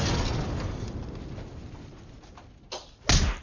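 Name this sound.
thunder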